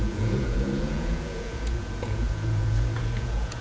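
Low, steady background hum with a faint constant high whine over it; a few faint clicks come near the end.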